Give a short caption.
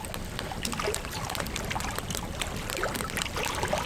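Bonfire crackling: frequent sharp snaps and pops of burning wood, a few of them much louder, over a steady rush of flames.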